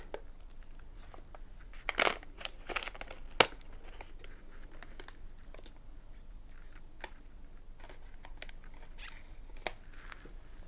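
Scissors cutting open a snack pouch, then the pouch crinkling and crackling as it is handled. The sharpest crackles come one and a half to three and a half seconds in, with softer scattered rustles after.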